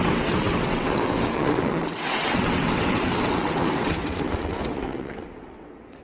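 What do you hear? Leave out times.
Fireworks display.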